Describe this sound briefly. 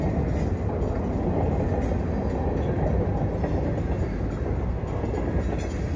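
Freight train cars rolling past at close range: a steady rumble of steel wheels on the rails, with scattered sharp clacks.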